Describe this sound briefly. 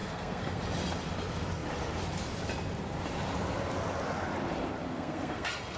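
Freight train tank cars and covered hopper cars rolling past at close range. A steady wheel-on-rail rumble runs throughout, with repeated clicks as the wheels cross the rail joints.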